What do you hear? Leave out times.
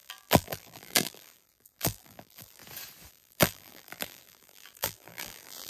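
A long pole struck repeatedly down into earth while digging out a burrow.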